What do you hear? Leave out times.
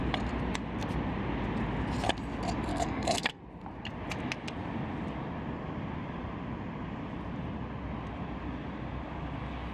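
Scattered metal clicks, clinks and knocks from handling a removed wiper motor and linkage assembly and its loose screws, over a steady rushing background noise.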